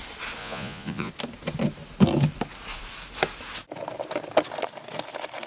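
Scattered light clicks and rattles of handling. From about three and a half seconds in, a run of quick clicks and scrapes as an old modular plastic wall outlet is worked out of the wall by hand.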